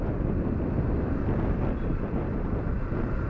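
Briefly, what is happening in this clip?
Wind rushing and buffeting over the microphone of a moving motorcycle, with steady riding noise underneath.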